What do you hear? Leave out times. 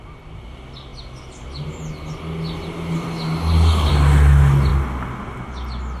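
Small birds chirping at intervals over a steady street hum.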